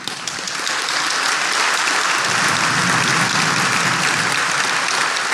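Large seated audience applauding: the clapping builds over the first second or two, holds, and begins to thin out near the end.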